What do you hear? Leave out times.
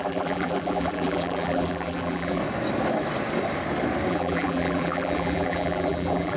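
Caterpillar D6K2 XL crawler dozer running and moving, its Cat C7.1 diesel and steel tracks making a steady clattering drone.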